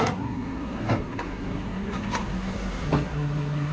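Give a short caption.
Press-type garbage truck packer running its compaction cycle.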